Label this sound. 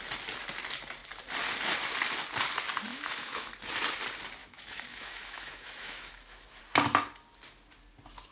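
plastic bag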